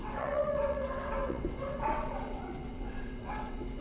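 Marker pen writing on a whiteboard, under wavering high-pitched cries from an animal in the background, loudest in the first second and a half and again briefly about two seconds in.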